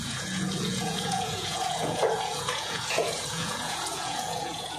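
Chicken fry cooking in oily gravy in a pan on the stove, sizzling and bubbling steadily, with a few faint ticks.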